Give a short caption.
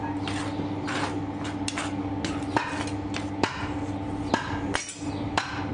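Flat steel tool scraping foundry sand and knocking against the rim of a steel moulding flask.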